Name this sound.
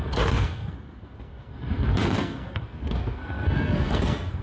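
fireworks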